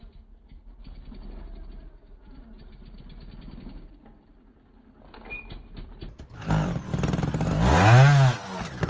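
Trials motorcycle engine blipped hard, its pitch rising and then falling, loudest about eight seconds in, after a much quieter stretch.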